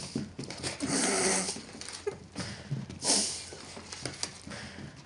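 A dachshund sniffing and licking right at a person's face, close to the microphone, in breathy bursts: a long one about a second in and a shorter one a little past three seconds.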